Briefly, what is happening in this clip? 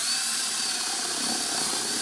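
Cordless drill with a spade bit boring into the pine wall of a wooden beehive, drilling a blind hole for a half-inch dowel.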